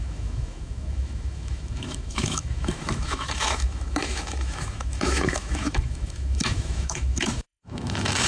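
Glossy pink slime being stretched and peeled out of a plastic container: faint sticky crackles with a few sharp pops. After a short gap near the end, a louder, dense crackling starts as a foamy, sponge-textured slime is squeezed by hand.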